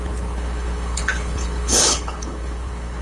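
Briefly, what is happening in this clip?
Eating sounds: soft mouth noises and a short slurp from a bowl held to the lips.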